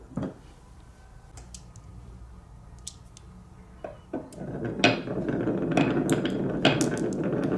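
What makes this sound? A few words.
marble run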